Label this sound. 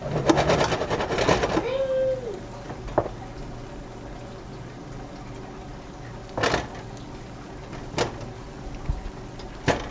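frying pan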